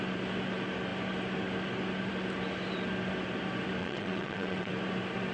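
Steady low machine hum over a fan-like hiss, typical of a kitchen appliance running, with a faint click about five seconds in.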